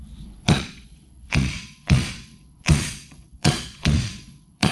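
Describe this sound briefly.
Hammer blows on the yoke and bearing caps of a driveshaft universal joint.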